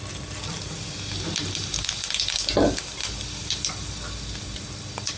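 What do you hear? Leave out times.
Chopped onions frying in hot oil in a nonstick pan.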